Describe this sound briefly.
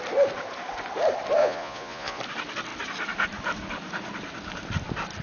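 A dog panting.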